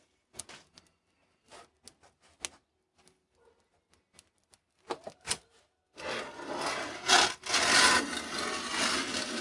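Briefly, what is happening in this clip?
Cookware being handled in a wood-fired brick oven.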